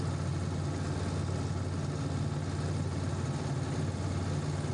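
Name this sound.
boat engine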